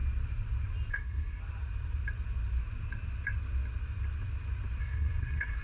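Small sharp ticks of metal tweezers and a soldering-iron tip against a circuit board while a replacement voltage regulator IC is soldered onto a TV mainboard, about five in all, the loudest about a second in and midway, over a steady low hum.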